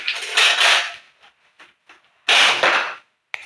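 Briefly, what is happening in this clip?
A Nerf Accu-Rival Forerunner spring blaster being shot and primed with foam Rival rounds.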